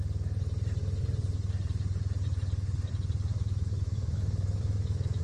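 Side-by-side UTV engine running steadily with a low rumble, close by.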